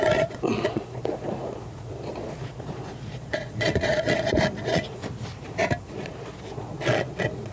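Hollow concrete honeycomb retaining-wall blocks being set and shifted by hand, concrete knocking and scraping on concrete in a few short clusters, the loudest knock about halfway through.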